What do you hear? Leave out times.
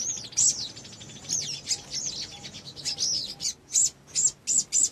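Caged sunbird singing: rapid, high-pitched chirping trills in several long runs, broken by short pauses and scattered single chirps.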